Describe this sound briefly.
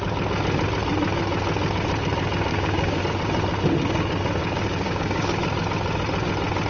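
Farm tractor's diesel engine running steadily, a continuous low even throb.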